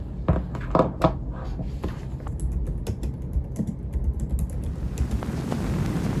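Typing on a compact wireless keyboard with round keys, a quick run of soft key clicks from about two seconds in, after a few louder knocks on the desk.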